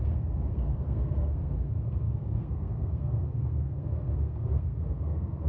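Light-rail tram running along its track, heard from inside the car as a steady low rumble.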